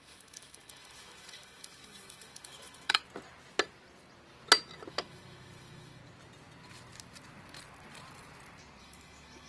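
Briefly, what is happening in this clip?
A hinged metal egg-waffle pan being handled over a charcoal stove.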